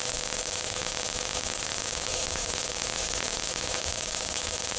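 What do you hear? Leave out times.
Stock car running flat out on a banked oval, heard through an in-car camera microphone: a steady, hiss-like wall of engine, wind and road noise with a faint steady engine tone underneath.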